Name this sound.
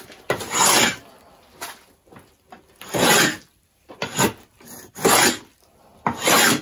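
hand plane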